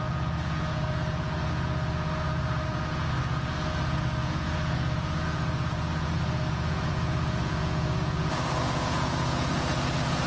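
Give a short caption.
A pair of EMD SD70ACU diesel-electric locomotives working in full throttle up a steep grade, their diesel engines running loud and steady.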